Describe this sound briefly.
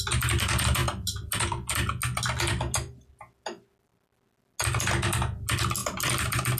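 Typing on a computer keyboard: quick runs of keystrokes broken by short pauses.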